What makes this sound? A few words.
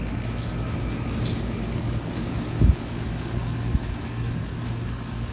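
engine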